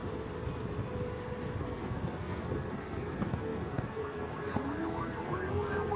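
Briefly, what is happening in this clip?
Motorcycle engine and wind noise while riding.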